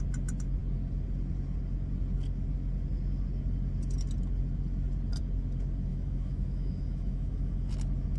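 Steady low hum of a truck's engine idling. A quick run of light metal clicks near the start comes from a spoon stirring in a small metal saucepan, with a few single clicks later.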